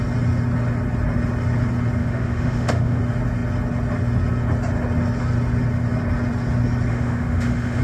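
A steady low machine hum, with two faint ticks: one about two and a half seconds in and one near the end.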